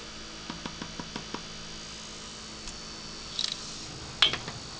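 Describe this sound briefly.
Cotton candy machine's spinning head running with a steady hum and hiss as floss is spun onto a stick.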